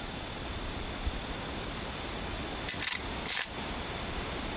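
Remington 870 short-barrel 12-gauge pump shotgun: about three seconds in, a click is followed by two short, loud cracks about half a second apart.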